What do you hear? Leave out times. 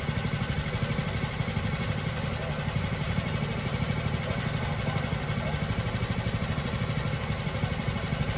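Engine idling steadily.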